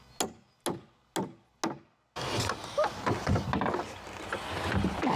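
A framing hammer drives a nail into a pine 2x4 with five sharp strikes, about two a second. About two seconds in, this gives way to an irregular clatter of wooden knocks and thumps as framing lumber is handled.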